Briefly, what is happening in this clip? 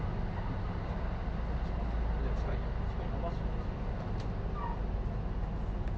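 Running noise inside a JR West 223-1000 series electric train at speed: a steady low rumble of wheels on rail.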